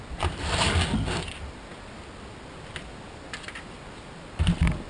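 Battery packs being handled on a workbench: a brief rustle and scrape about a second in, then a couple of sharp knocks near the end as a pack is set down or picked up.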